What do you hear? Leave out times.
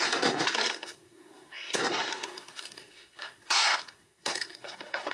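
House cats meowing for their food among several bursts of clattering and rattling as plastic food bowls are handled.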